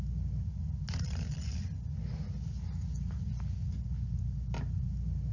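A small ball flicked across a tabletop: a short scraping rush about a second in, with a few light taps over a low, steady room hum.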